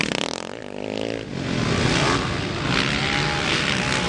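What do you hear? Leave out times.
Motocross dirt bike engines revving hard as the bikes race past on a dirt track, the pitch rising and falling as they accelerate, shift and pass.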